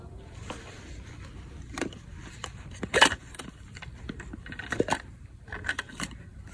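Handling noise: rustling with scattered clicks and knocks as a quilted fabric tote bag and a plastic kid's tumbler with a straw are touched and moved about, with one sharper knock about three seconds in.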